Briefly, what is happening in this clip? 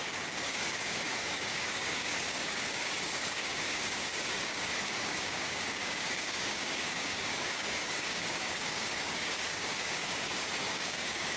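Heavy rain pouring onto flooded ground: a steady, even hiss of drops splashing into standing water.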